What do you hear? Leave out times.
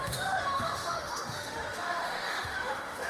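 A basketball being dribbled on a hardwood gym floor during live play, under voices from players and spectators in a large echoing hall.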